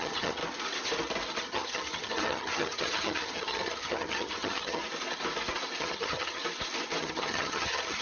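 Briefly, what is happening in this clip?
Blendtec blender running at full speed with an iPhone inside, the phone's glass and metal pieces clattering and grinding against the plastic jar in a loud, dense, steady rattle.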